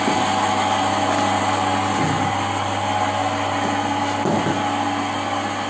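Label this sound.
elevator motor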